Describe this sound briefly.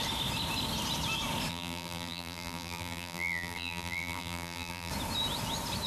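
Several songbirds singing in a mixed early-morning chorus.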